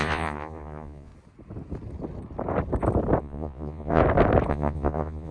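Wind buffeting the microphone, with footsteps crunching on snow in uneven clusters.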